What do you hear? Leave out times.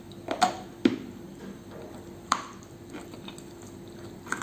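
Eating sounds from a chocolate-glazed white snack bar.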